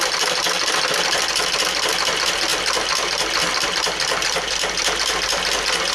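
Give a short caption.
Basic single-needle sewing machine running at a steady speed, its needle stitching with a fast, even clatter. It is sewing a rolled hem over fishing line through a rolled-hemming foot.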